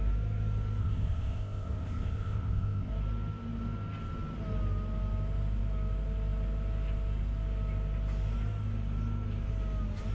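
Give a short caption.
Volvo EWR150E wheeled excavator's diesel engine and hydraulics running steadily under work, a deep rumble with a high whine that wavers slightly in pitch. A few faint clicks or knocks sound here and there.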